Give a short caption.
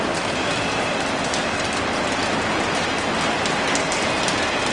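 Autorack freight cars rolling past: a steady rush of steel wheels on rail with scattered light clicks.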